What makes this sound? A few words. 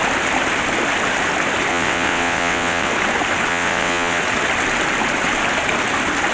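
ambient noise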